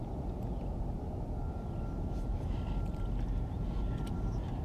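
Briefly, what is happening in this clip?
A steady low rumble throughout.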